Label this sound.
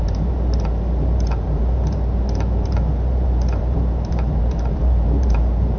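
computer mouse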